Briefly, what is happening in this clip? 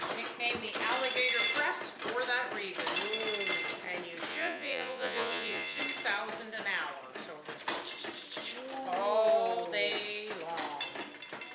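Foot-treadle platen printing press running.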